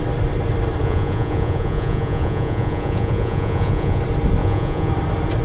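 Tractor ride car running along its guided track: a steady low rumble with a constant hum.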